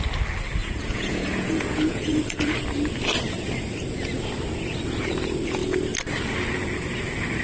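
Steady high drone of insects with faint low animal calls, broken by two sharp clicks, one about two and a half seconds in and one about six seconds in.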